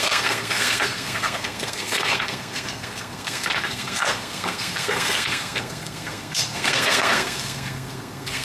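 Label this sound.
paper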